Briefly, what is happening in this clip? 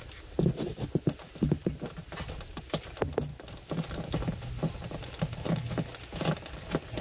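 Irregular light knocks and clicks from hands working with tools and fittings, over a low steady hum.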